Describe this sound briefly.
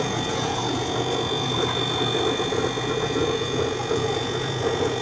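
Split air conditioner outdoor unit running on test, its compressor and condenser fan giving a steady hum with a faint high whine. The compressor is working properly after the repair.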